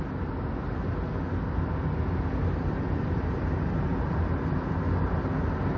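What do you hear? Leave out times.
Steady road noise of a car driving along a road, tyres and engine heard from inside the moving car.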